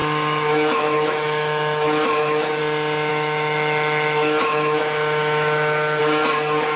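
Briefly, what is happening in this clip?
CNC flatbed cutting machine running as its tool head cuts a vinyl coil mat: a steady whine of several tones, some of the higher tones coming and going as the head changes direction.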